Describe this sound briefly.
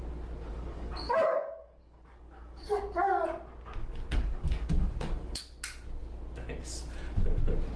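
German Shepherd Dog panting.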